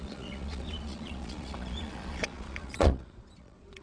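Small birds chirping over a steady low outdoor rumble, then a car door of a Volkswagen Polo shuts with one loud thud about three seconds in.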